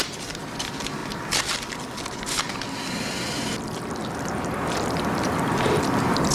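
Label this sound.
noodle slurping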